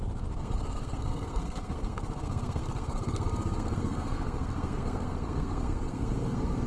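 Motorcycle engine running steadily under way, a low pulsing rumble with road and air noise over it.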